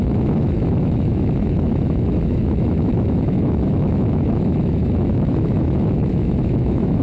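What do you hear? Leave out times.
Loud, steady rush of wind and propeller-engine drone from a small plane in flight, picked up from outside the fuselage underside.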